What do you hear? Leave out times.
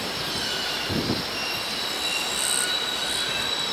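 A container freight train hauled by an EF510 electric locomotive rolling slowly into a yard, its wheels squealing in several high, shifting tones over the tracks.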